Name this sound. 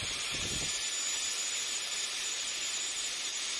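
angle grinder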